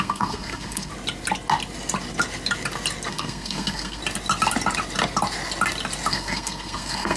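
A spoon stirring oat milk in a plastic fine strainer: small ticks and scrapes of the spoon against the strainer as the liquid is pushed through, with one sharper knock about one and a half seconds in.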